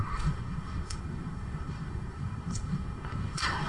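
A few faint computer clicks over a low steady hum; the loudest, near the end, advances the lecture slide.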